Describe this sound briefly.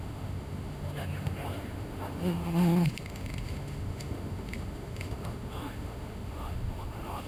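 Players' voices calling out across an open soccer field.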